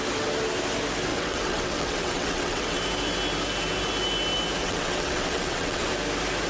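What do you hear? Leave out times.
Plastic strapping extrusion line running.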